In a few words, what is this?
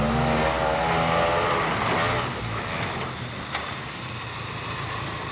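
truck engine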